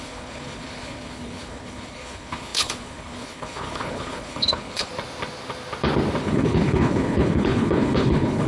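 Distant fireworks: a couple of isolated bangs, then from about six seconds in a dense, rapid crackle of many sharp reports for around four seconds.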